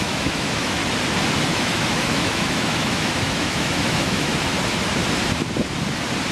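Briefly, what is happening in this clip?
Lower Falls of the Yellowstone River: a large waterfall's steady, loud rush of plunging water, heard close up from above the drop.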